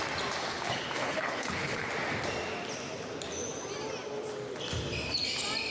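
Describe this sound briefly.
Table tennis rallies: the ball clicking sharply off paddles and the table in quick, irregular succession, over a steady murmur of voices in a large sports hall.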